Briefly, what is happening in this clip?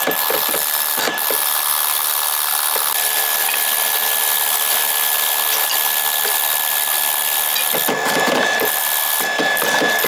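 Hollow-chisel mortiser running with a steady high whine as its square chisel and auger bit are plunged again and again into a wooden beam, each plunge a loud burst of boring and chiselling noise.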